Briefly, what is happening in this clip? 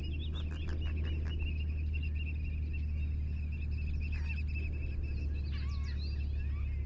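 Outdoor bird ambience: assorted short chirps and a few honk-like calls, over a steady high buzz and a steady low rumble.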